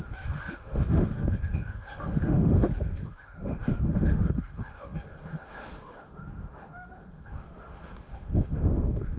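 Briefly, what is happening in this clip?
A large flock of Canada geese honking as it flies over: a dense chorus of many overlapping calls that never lets up. It is broken several times by loud low rumbles.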